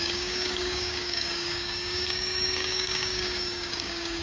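Electric drill spinning a wire brush inside the injector cup bore of a Caterpillar C15 cylinder head, the motor holding a steady whine while the brush scrubs old retaining compound and debris from where the cup seats. A scratchy hiss and a few light ticks from the brush on the steel.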